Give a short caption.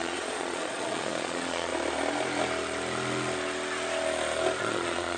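Electric jigsaw running continuously as it cuts a curve through a thick wooden board, its motor pitch wavering up and down as the blade loads and eases.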